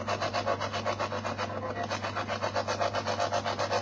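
Spirit box sweeping through radio stations: a choppy run of static bursts, about six a second, over a steady low hum.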